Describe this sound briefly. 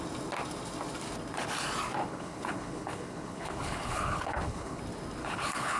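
A knife scaling and cutting King George whiting on a cardboard board: irregular short scrapes and light knocks.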